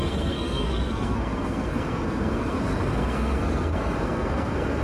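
Steady rumble of city street traffic, with a thin high whine during the first second or so.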